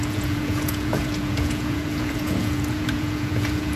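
Thick spinach gravy with paneer cubes being stirred with a wooden spatula in a nonstick pan, with a couple of faint clicks of the spatula. A steady hum runs underneath.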